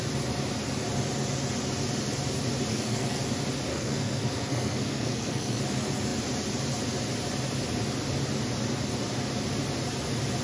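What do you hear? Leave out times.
Air-fed spray gun hissing steadily as it lays down 2K primer, over a steady low hum.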